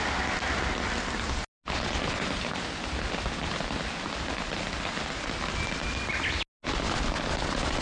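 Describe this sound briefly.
Steady rain falling on the surrounding foliage and grass.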